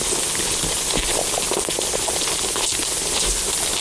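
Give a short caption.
Underground soil recording: a steady hiss dotted with irregular faint clicks, crackles and scratches, the sounds of soil life moving and feeding in the earth.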